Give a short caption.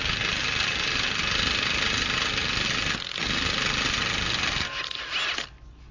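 Cordless Milwaukee impact wrench hammering on the CV axle nut.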